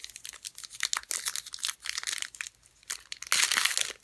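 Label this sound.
foil wrapper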